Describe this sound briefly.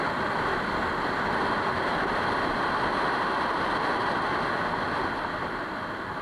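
Steady wind rush on the microphone of a camera on a moving motorcycle, mixed with road noise.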